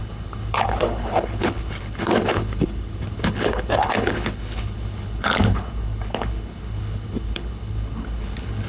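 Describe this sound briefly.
Small plastic containers of slime add-ins being handled: irregular sharp clicks, taps and short scrapes as lids come off and foam beads and glitter are tapped out onto the slime.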